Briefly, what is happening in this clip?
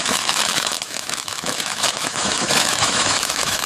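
Bad Bat firework fountain burning.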